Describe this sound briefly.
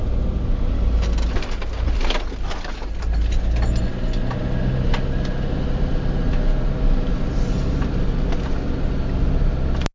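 Camper van driving along a road, heard from inside the cab: steady engine drone with road noise.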